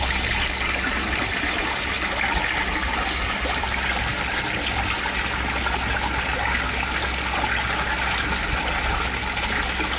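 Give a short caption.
Steady trickle and splash of water running into a koi pond.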